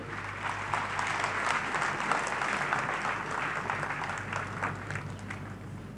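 A large congregation applauding steadily, easing off slightly near the end.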